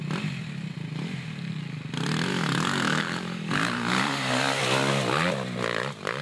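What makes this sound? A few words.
motorcycle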